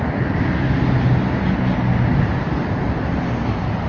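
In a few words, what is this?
vehicle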